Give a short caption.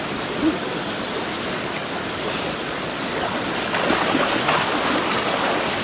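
Fast-flowing, swollen stream rushing steadily, with bouts of louder splashing from legs wading through the water.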